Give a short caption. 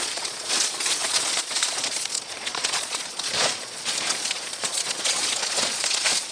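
Dry, loose material rustling, crunching and crackling as it is handled, a dense run of small irregular crackles with louder spells now and then.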